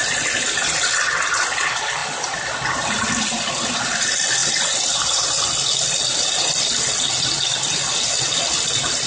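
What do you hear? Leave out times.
A tap running a steady stream into a bathroom sink, the water splashing on the basin and draining away.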